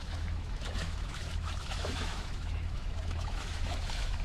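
Water splashing and sloshing as a fish thrashes at the surface beside a pier net being hauled up on a rope, with choppy water lapping against wooden pilings. A steady low rumble runs underneath.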